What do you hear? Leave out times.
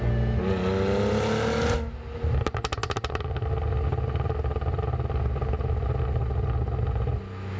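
Cadillac CT4-V Blackwing's 3.6-litre twin-turbo V6 under hard acceleration, its pitch climbing repeatedly as it pulls through the gears, with short dips at the gear changes. The shifts are made with the throttle held flat, using the car's no-lift-shift feature.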